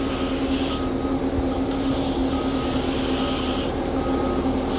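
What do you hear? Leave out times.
Concrete mixer truck reversing.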